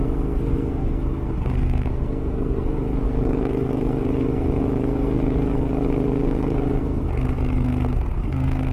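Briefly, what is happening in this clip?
Modified 865cc big-bore Royal Enfield Interceptor parallel-twin engine running under way through high-flow headers and mufflers, a raw exhaust note. The note holds mostly steady.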